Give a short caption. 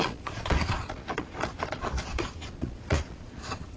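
A cat's paw and claws batting and scratching at a cardboard tissue box and a wand toy: faint, irregular light taps and scratches, with four sharper knocks standing out.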